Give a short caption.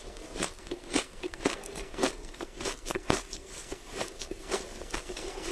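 Frozen shaved ice crunching as it is bitten from the mound and chewed, close to the microphone: a dense run of crisp crunches and crackles, one after another.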